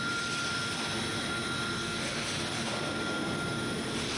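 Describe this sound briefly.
DP-FP-3000BN automatic roll mesh welding machine running.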